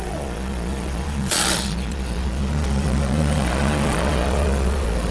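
Small kitten hissing: one sharp spit about one and a half seconds in, followed by a softer hiss, over a steady low rumble.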